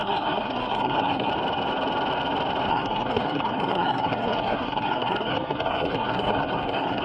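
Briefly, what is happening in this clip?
Manure spreader's prototype twin-disc spinner attachment running steadily, its two steel discs spinning empty, giving a constant mechanical hum with a steady whine over it.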